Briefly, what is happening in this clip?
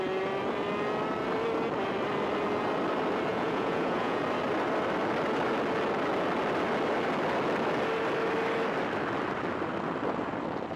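VM 250cc twin-cylinder two-stroke superkart engine heard onboard, running at high revs down a straight.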